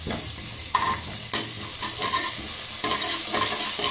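Whole spices in hot oil sizzling in an aluminium pressure cooker pan, the tempering for a kootu, while a steel slotted spatula stirs them, scraping and tapping the pan bottom. The scrapes start about a second in and come more often in the second half.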